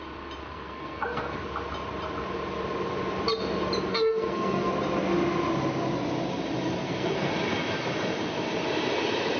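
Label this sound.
train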